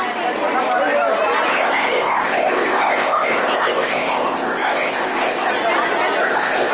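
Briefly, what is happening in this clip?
Crowd chatter: many people talking at once in a steady babble, with no single voice standing out.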